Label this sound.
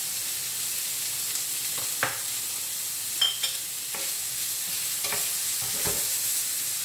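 stir-frying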